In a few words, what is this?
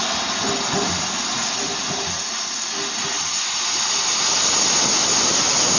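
steam locomotive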